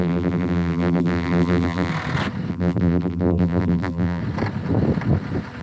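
Strong, gusting wind buffeting the microphone, an uneven rumble that rises and falls.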